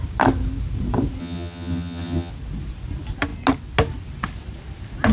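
A few sharp, separate knocks: one about half a second in, two close together around three and a half seconds in, and one near the end.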